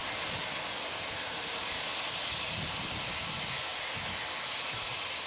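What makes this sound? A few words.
steam locomotive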